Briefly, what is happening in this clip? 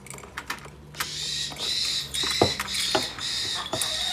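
Yellow-crowned Amazon parrot chicks being hand-fed from a syringe, giving fast rhythmic begging calls in two stretches while they take the formula.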